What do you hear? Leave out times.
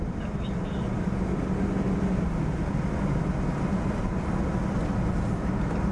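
Cabin sound of a widebody Dodge Charger SRT Hellcat cruising on a freeway: its supercharged 6.2-litre HEMI V8 drones steadily under road and tyre noise.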